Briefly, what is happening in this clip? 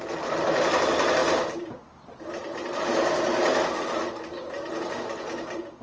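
Domestic electric sewing machine stitching a straight seam through layered fabric, the needle running at a fast, even rate over a steady motor hum.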